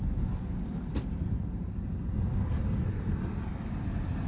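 Motorised fishing boat's engine running with a steady low rumble, and a single sharp knock about a second in.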